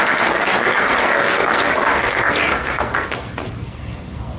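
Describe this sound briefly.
Crowd applauding.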